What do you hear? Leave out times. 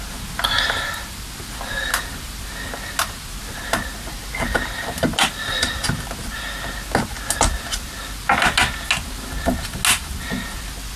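Light clicks and taps of hard plastic parts being handled by hand on a coffee machine's base, scattered irregularly.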